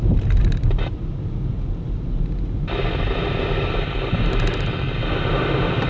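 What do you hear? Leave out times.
Mitsubishi car's engine and road noise heard inside the cabin.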